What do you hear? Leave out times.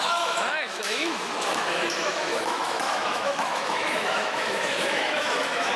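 A handball rally: a series of sharp smacks as the rubber ball is struck by hand and rebounds off the wall and floor, over continual overlapping chatter of players and onlookers.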